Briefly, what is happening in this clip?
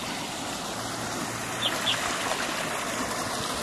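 Lakeside outdoor ambience: a steady hiss of wind and water, with a few short high chirps.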